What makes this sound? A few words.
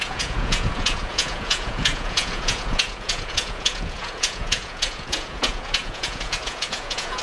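engine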